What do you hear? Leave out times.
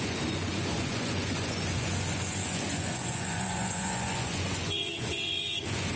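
Busy city traffic passing on a rain-soaked road: car engines running and tyres hissing through water, with car horns honking now and then.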